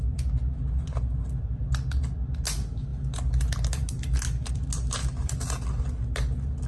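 Hands unwrapping a taped plastic PanPastel set: scattered sharp plastic clicks with some crinkling and tearing, one loud click about two and a half seconds in and busier handling in the second half, over a steady low hum.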